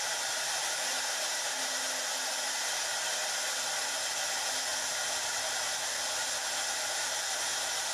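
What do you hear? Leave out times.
A CNC router spindle running at high speed with a steady high whine, its small engraving bit cutting a shallow line into the board.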